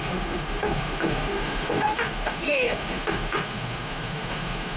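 Ginger, garlic and shallots sizzling in hot oil in a frying pan, being sautéed until fragrant. A wooden spatula stirs them, scraping and knocking against the pan about six times.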